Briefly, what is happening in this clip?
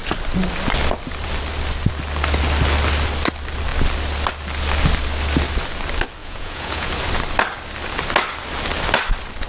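Wood being chopped.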